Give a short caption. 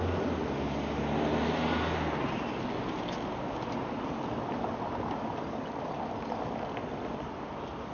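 City street traffic.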